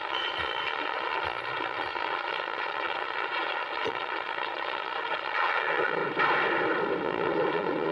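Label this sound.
gunshot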